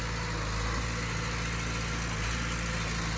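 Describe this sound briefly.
Bulldozer's diesel engine running steadily.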